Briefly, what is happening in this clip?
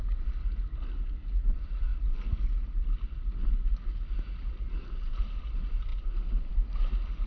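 Steady low rumble of wind buffeting the microphone, over water lapping and splashing around a stand-up paddleboard on open sea.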